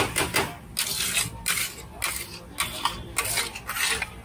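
Steel spatula and pav bhaji masher striking and scraping on a large flat tawa griddle: quick metallic clacks, four in fast succession at the start, then irregular strikes.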